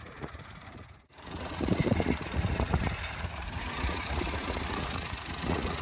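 A small vehicle engine idling steadily. It drops out briefly about a second in, then comes back louder.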